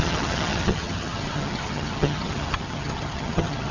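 Steady rain falling on a car, heard from inside it, with a short low thump repeating about every second and a half.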